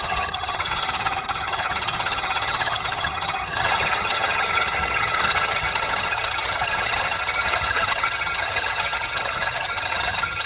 Sound effects > Objects / House appliances
TOYMech-Blue Snowball Microphone, CU Top, Spiral Plunger, Push, Spinning Nicholas Judy TDC
A spinning top spiral plunger pushing then spins freely.